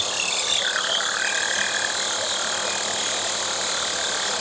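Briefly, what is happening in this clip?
Electric drill turning a diamond-tipped hole saw into the base of a fired clay pot.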